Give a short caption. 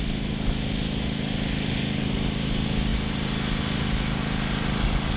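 Engine of a John Deere hydrostatic riding lawn tractor running steadily as the tractor is driven along.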